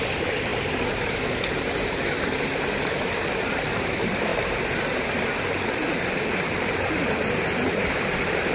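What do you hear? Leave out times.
Water running steadily over rocks in a shallow stream: an even, unbroken rushing.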